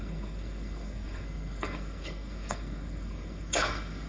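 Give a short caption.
Playing cards being handled in sleight-of-hand moves: a few sharp card clicks and snaps.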